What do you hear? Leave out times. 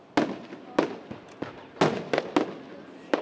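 Aerial fireworks shells bursting overhead.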